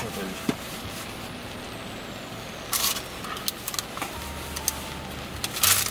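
Steady low hum and hiss inside a car's cabin, with brief rustles of a paper food bag about three seconds in and again near the end.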